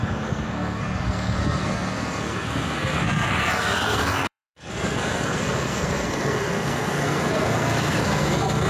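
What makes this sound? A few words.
traffic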